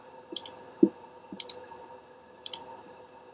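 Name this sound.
computer mouse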